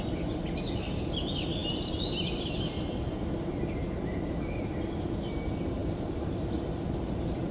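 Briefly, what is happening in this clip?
Outdoor ambience of insects trilling in high-pitched stretches that come and go.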